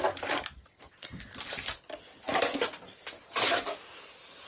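Foil trading-card packs crinkling and rustling in the hands as they are handled and opened, in several short bursts, with a soft low thump near the end.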